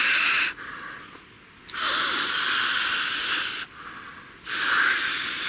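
A person breathing close to the microphone: three long, hissing breaths with short pauses between them.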